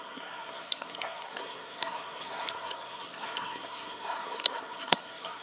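Footsteps swishing through wet moss and low bog shrubs, about one stride a second, with a couple of sharp clicks near the end.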